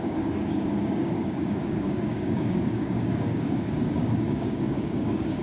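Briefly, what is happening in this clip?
Tyne and Wear Metrocar train pulling into an underground station platform.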